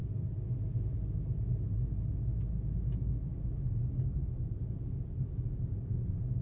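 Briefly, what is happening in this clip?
In-cabin sound of a Maruti Suzuki WagonR's 1.0-litre three-cylinder petrol engine running as the car drives, with a steady low rumble of engine and tyre noise on a wet road.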